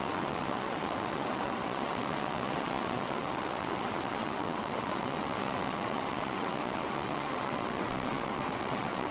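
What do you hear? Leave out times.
Stream water rushing steadily over rocks.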